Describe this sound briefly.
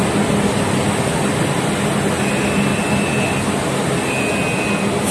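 City bus and road traffic.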